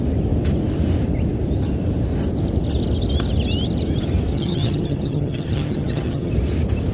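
Steady low rumble of outdoor ambience with light footsteps on sand, and small birds chirping briefly about two and a half seconds in.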